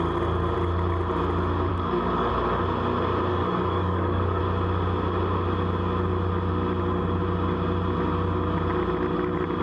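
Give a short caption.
Jet boat's engine running hard at speed, a steady loud drone whose pitch dips and rises a few times.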